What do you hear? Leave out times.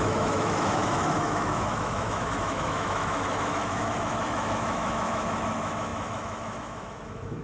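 Class 43 HST power car's diesel engine running loud and steady at close range.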